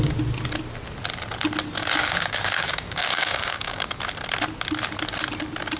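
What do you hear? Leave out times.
A Rubik's 4x4x4 plastic cube having its layers turned slowly by hand while working through the edge-parity algorithm.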